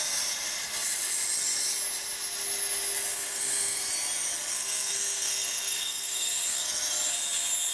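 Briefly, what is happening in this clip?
Band saw cutting a curve through a thin plywood pattern piece, a steady saw-and-motor noise.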